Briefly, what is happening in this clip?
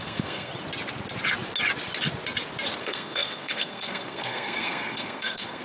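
Utensil stirring eggs in a frying pan.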